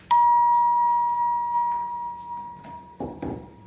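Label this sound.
ding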